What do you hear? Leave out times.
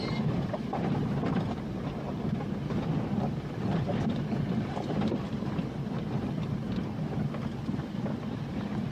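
Ford Endeavour SUV heard from inside the cabin, crawling over a rough stony forest track: a steady low rumble of tyres and suspension, with scattered knocks and clunks as the wheels go over stones.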